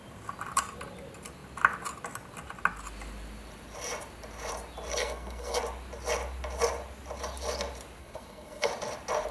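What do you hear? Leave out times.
A metal pick scraping and clicking against the inside of a rusty old lighter body: a long run of small clicks and scrapes.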